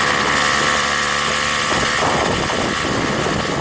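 Engine and road noise of a moving vehicle, heard from inside: a steady engine hum over a constant rush. The rumble turns rougher and more uneven about two seconds in.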